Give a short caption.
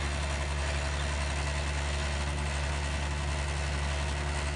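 Engine running at a steady, unchanging speed: a constant low hum with no revving or change in pitch.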